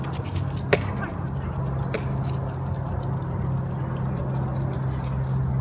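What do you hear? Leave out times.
A dog whimpering at intervals.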